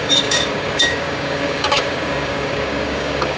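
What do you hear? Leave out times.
Steel clutch plates of an 8F40 automatic transmission clinking as they are set one by one onto the clutch hub: irregular light metallic clicks and clinks over a steady background hum.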